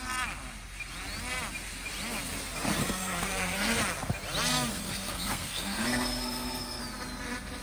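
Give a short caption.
Twin 950 kV brushless electric motors with propellers on a remote-control inflatable raft, buzzing with a pitch that rises and falls over and over as the throttle is worked in short bursts.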